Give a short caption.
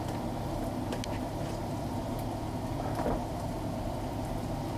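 Steady low rumble and hiss of a stockpot of vegetables and drippings cooking on an electric burner.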